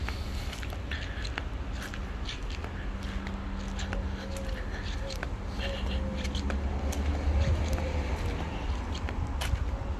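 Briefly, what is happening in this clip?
A steady low hum with a faint constant tone, under scattered small clicks and rustles of handling noise from a camera carried by hand.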